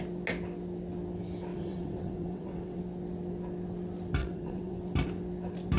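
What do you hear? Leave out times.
Knife slicing a banana into a dish.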